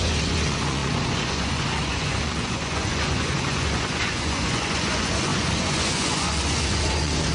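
Heavy rain falling on a wet street, with the low hum of cars and motorbikes going by on the wet road; a motorbike passes close near the end.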